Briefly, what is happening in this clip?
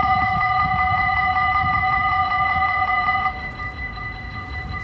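Warning bells of a Dutch AHOB level crossing ringing in a fast, steady clanging rhythm while the half-barriers come down.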